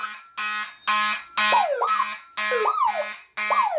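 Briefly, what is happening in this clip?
Fire alarm horns sounding in a rapid, even pulse, set off by a manual pull station.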